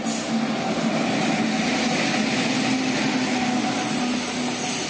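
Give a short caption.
A goods train hauled by a pair of electric locomotives passing close by.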